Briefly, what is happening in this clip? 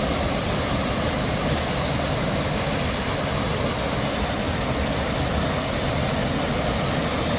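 Small waterfall pouring over a ledge into a pool: a steady, even rush of falling water.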